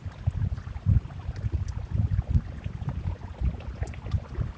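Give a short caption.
Steady rain falling, a soft even hiss with scattered drops tapping.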